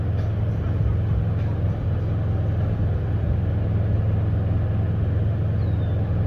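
Golf cart driving along steadily: a constant low hum from the cart with an even rushing noise over it.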